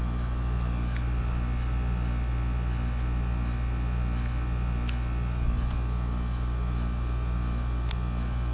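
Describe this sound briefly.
2008 Goodman packaged heat pump running in defrost mode, giving a steady low hum.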